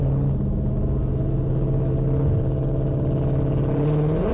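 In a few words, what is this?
car engine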